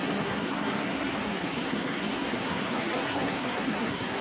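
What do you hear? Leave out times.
Shallow rocky stream running and splashing over boulders, a steady rush of water.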